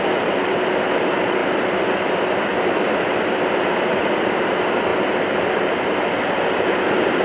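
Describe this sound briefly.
Wildcat River in flood.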